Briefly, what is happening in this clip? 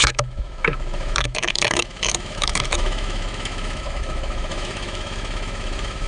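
Mini bike's small engine running steadily while being ridden.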